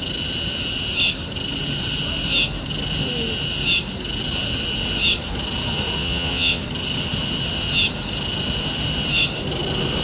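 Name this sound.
insect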